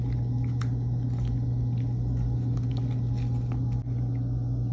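A steady low hum, with faint scattered clicks and soft wet squishes as a spoon piles shrimp cocktail onto a hand-held tostada. The hum drops out for a moment about four seconds in.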